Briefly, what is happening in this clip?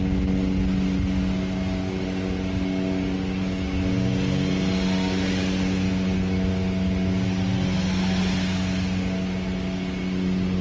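Distant propeller aeroplane flying overhead, its engine drone wavering and swelling, loudest mid-way. A steady hum runs underneath throughout.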